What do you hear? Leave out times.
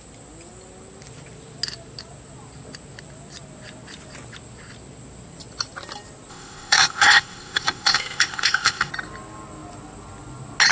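Metal parts clinking and tapping as a pulley and fan are handled and fitted onto a car alternator's shaft.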